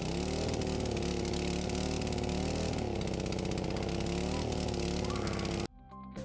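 A motor running steadily, its pitch wavering slowly up and down, cutting off abruptly about six seconds in.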